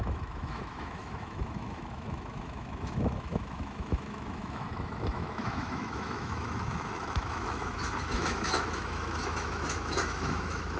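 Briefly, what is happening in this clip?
Isuzu NPR flatbed truck's engine idling steadily.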